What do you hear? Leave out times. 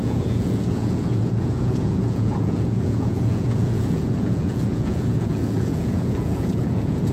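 Escalator running with a steady low mechanical hum, with an occasional faint click.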